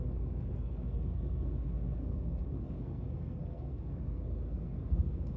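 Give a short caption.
Steady low rumble on the open deck of a moving passenger boat: the vessel's engine drone mixed with wind on the microphone, with a faint steady hum.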